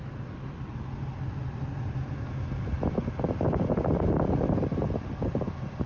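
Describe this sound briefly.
The Prelude's engine idling, a steady low hum heard from inside the cabin.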